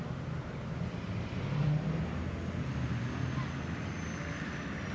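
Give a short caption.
Off-road 4x4 engines running and revving, their pitch rising and falling as the vehicles drive across and climb a grassy slope.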